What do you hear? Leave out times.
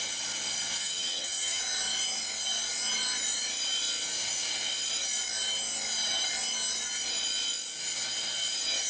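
Steel commercial mower blade ground on a Delta bench grinder wheel: a loud, steady, harsh grinding over the hum of the grinder motor as the top of the blade is ground down to take out its thickness.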